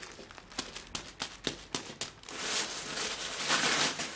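Packaging rustling and crinkling as a gift box is unwrapped: scattered crackles at first, then denser, louder rustling from about halfway through.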